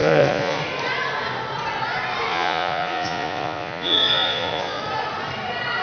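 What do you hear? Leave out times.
A volleyball rally in a gymnasium: sharp hits on the ball in play.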